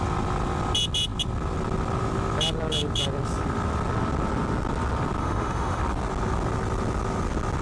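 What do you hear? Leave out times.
Sport motorcycle engine running under way, its pitch rising with acceleration and dropping with gear changes and throttle-off, with wind rumble on the microphone.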